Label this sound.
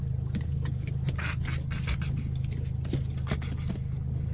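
boat motor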